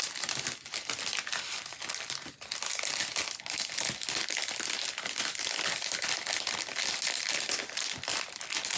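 Clear plastic packaging crinkling as it is handled, in dense irregular crackles with a short lull about two seconds in.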